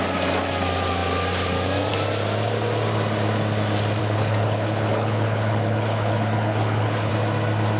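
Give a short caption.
NOE forestry tractor's diesel engine running steadily under load as the machine drives along a forest track.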